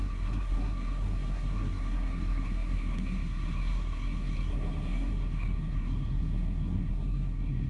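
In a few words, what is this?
motorcycle engine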